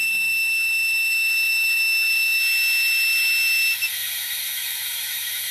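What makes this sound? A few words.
multimeter buzzer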